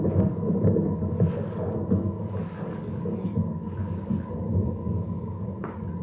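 A deep, continuous rumble like thunder, with a faint steady high tone over it, slowly fading toward the end.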